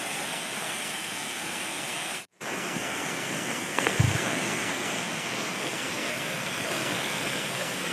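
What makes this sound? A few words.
waterfall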